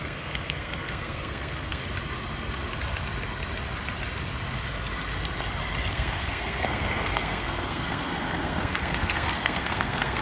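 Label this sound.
model train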